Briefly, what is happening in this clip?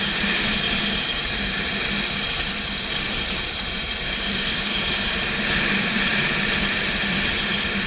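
Steady, even hiss of wind and road noise from a motorcycle riding a gravel road, with no distinct engine note.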